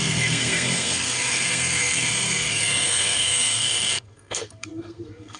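Angle grinder running against a CV axle shaft, a loud, steady high-pitched grinding. It cuts off abruptly about four seconds in, followed by a few light clicks and clinks.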